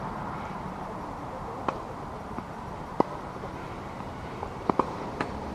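A handful of sharp, isolated knocks from a tennis ball being struck by rackets and bouncing on a hard court, two in quick succession about four and a half seconds in, over a steady background hiss.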